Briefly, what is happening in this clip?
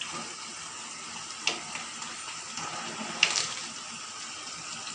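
Vadas (garelu) deep-frying in hot oil in an iron kadai: a steady sizzle of bubbling oil.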